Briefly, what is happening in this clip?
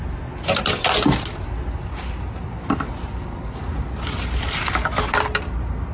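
A few sharp knocks and clicks.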